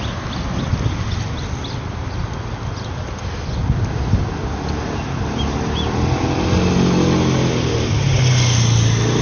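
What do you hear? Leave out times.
Road traffic: a motor vehicle passing.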